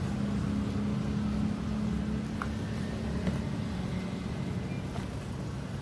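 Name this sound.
vehicle engine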